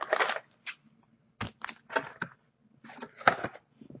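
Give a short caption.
Trading-card packs being torn open and their wrappers crinkled by hand, in irregular bursts with short pauses.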